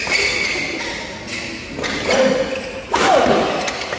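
Badminton doubles rally: sharp racket strikes on the shuttlecock and players' shoes on the court mat, with the loudest hit about three seconds in.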